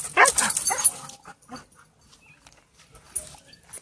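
Dogs play-wrestling: one lets out a loud, whining yelp about half a second in, its pitch bending up and then down, followed by short scuffs and clicks of the scuffle.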